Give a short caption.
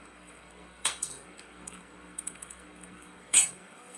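Metal knife and fork clinking and scraping on a plate while cutting fried meatballs.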